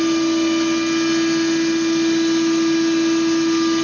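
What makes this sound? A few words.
engine room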